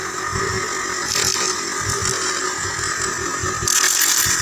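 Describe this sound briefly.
A vehicle running, heard from on board.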